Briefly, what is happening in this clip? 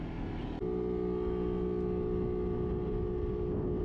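50cc moped engine running at a steady cruising speed, a constant drone over rough wind noise on the microphone.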